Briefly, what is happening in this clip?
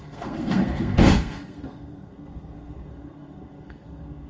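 Kitchen handling sounds while batter is spooned out: a few scrapes and knocks.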